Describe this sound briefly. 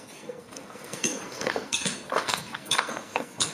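Stiff paper firework tubes clicking and knocking together as they are handled and packed, a dense, irregular patter of small taps.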